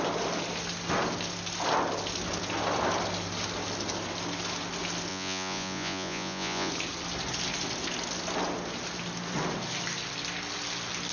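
Water jet from a hose spraying into wire-mesh cages and onto civets, a steady rushing splash on the mesh and floor. A steady low hum runs under it and stops near the end.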